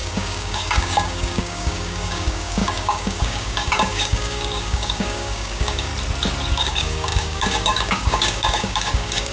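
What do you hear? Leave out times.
Food sizzling in a stainless steel frying pan while a metal spoon scrapes and taps canned fried sardines out of a tin can, giving many scattered clicks and scrapes over a steady frying hiss.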